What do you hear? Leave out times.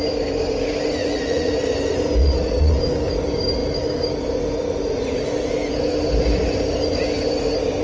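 Radio-controlled model excavator running.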